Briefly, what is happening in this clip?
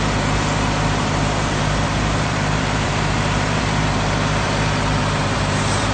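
Fire brigade turntable ladder truck's diesel engine running steadily at raised speed to drive the ladder hydraulics.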